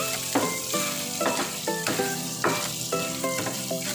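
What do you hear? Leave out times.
Marinated pork tapa sizzling in a frying pan, with frequent scrapes and clicks of a metal spatula against the pan as the meat is stirred.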